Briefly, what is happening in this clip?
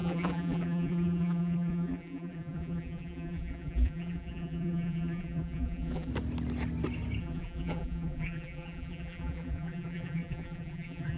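Outdoor ambience on grass.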